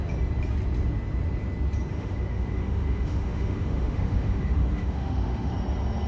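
Steady, loud, low machinery rumble of a ship's engine room with running engines, with a thin steady high tone over it.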